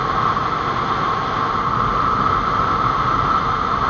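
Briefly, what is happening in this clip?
Honda CBR600 F4i's inline-four engine running under way with steady wind rush.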